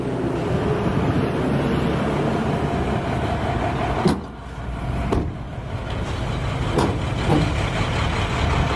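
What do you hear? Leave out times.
A motor vehicle's engine running steadily, broken by a few sharp knocks and brief dips in level.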